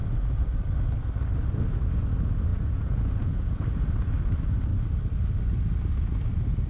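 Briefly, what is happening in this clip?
BMW F800GS parallel-twin engine on its stock exhaust, running steadily on the move.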